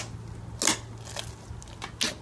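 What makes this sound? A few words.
slime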